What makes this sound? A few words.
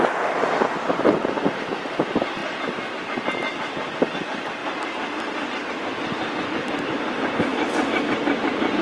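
freight train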